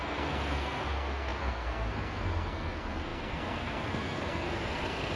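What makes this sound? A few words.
car engine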